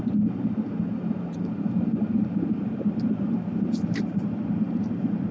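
A steady low hum of background noise, with a few faint clicks and taps as a small brushless motor's wires and nearby tools are handled.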